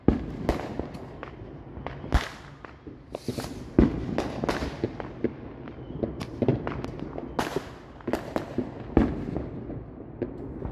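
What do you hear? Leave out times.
Small aerial fireworks going off: an irregular run of bangs, pops and crackles of varying loudness.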